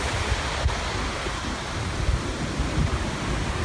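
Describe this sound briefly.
Steady rushing outdoor noise with a low, unsteady rumble, broken by a few brief knocks.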